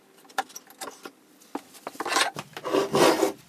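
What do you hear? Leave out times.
Vintage Anchor metal hand planes being handled on a wooden workbench. A few light clicks and knocks come first.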